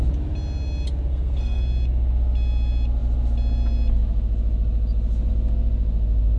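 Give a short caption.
2012 Subaru WRX STI's turbocharged 2.5-litre flat-four engine on a cold start.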